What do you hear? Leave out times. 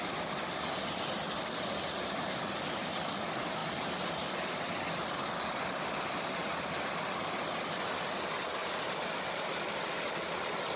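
Spring water pouring from an irrigation pipe and cascading down a small rocky waterfall into a channel.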